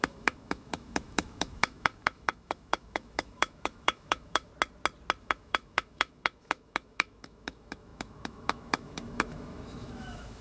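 A wooden block tapping a thin brass strip against a steel rod, bending the strip around the rod into a curve. Quick, even taps at about four a second, stopping shortly before the end.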